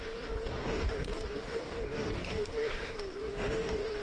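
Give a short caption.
Mountain bike rolling along at speed: a steady hum that wavers slightly in pitch, over a rumbling rolling noise and scattered knocks from the trail.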